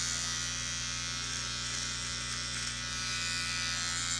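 Electric pet clippers buzzing steadily as they shave the fur from the base of a puppy's tail.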